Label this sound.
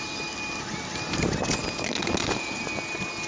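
wrench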